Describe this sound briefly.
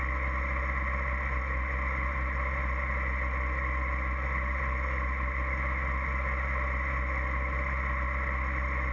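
Sport-bike engines idling steadily on a race start grid, the nearest a Yamaha R6's inline-four.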